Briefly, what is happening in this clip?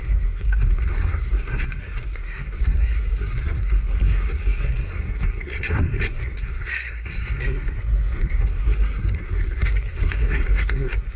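Choppy water splashing and rushing along the hull of a radio-controlled IOM (International One Metre) yacht under sail, heard from a camera on its deck, with a low wind rumble on the microphone.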